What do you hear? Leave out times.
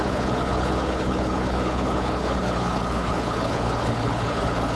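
Cessna 152's four-cylinder Lycoming engine and propeller running steadily on final approach to landing, heard inside the cabin with the rush of airflow.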